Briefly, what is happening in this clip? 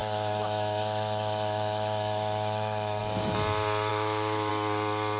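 Small backpack paddy-cutter engine running steadily at high speed on one even note, driving a water-pump head that lifts pond water and sprays it through a hose.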